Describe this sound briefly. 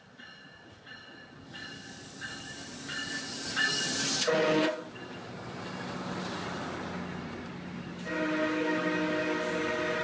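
Air horn of an arriving MARC diesel commuter locomotive sounding long, long, short, long, the standard grade-crossing warning: two long blasts, a short toot.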